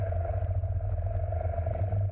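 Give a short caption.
Underwater recording from a camera on a trolling downrigger weight: a steady low rush of water streaming past the towed housing, with a steady mid-pitched hum running through it from the trolling boat's motor and the tow.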